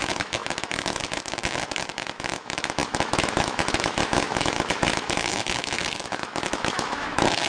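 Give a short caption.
A 16,294-count roll of firecrackers going off in a dense, continuous crackle.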